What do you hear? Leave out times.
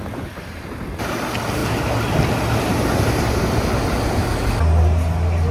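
Steady low drone of a propeller aircraft heard from inside the cabin.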